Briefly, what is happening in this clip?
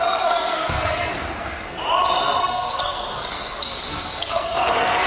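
Basketball game sounds in a gym: a basketball bouncing on the hardwood court among the voices of players and spectators, echoing in the hall.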